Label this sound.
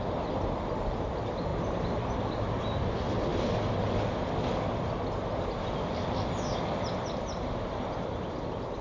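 jet airliner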